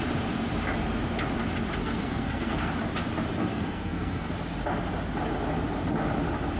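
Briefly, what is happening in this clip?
Diesel excavators and dump trucks working.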